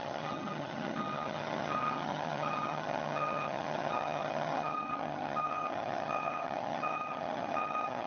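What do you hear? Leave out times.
Back-up alarm on a 2013 Freightliner Cascadia day cab tractor beeping steadily at an even pace while the truck is in reverse, over the tractor's diesel engine running.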